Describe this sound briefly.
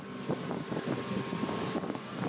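A motorboat under way at speed: its engine runs with a steady hum under heavy wind buffeting on the microphone and the rush of water past the hull.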